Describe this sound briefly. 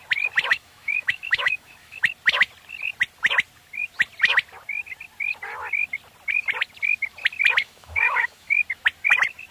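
Caged quails calling.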